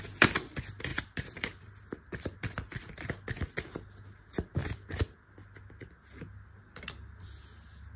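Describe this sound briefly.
A tarot deck being shuffled by hand and cards laid onto a wooden table.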